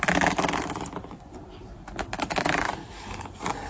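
Hairbrush bristles brushed across a spiral notebook's cover in two strokes, each a dense run of fine rapid clicks and scratches.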